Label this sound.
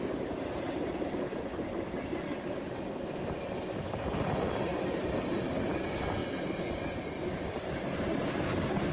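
freight train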